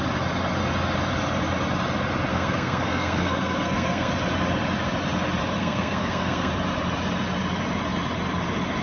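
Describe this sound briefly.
Kubota DC-108X combine harvester's diesel engine running steadily.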